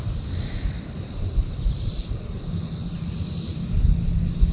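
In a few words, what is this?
insect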